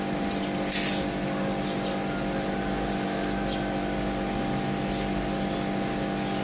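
Steady machine hum from a running engine or motor, holding several even tones over a low rumble, with a faint click about half a second in.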